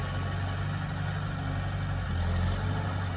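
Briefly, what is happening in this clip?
Heavy diesel engine of earthmoving equipment running steadily at a low, even pitch.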